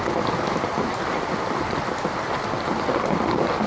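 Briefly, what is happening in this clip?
Steady rain falling on wet paving and the surrounding trees: a dense, even patter of drops.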